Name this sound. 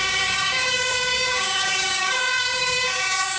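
siren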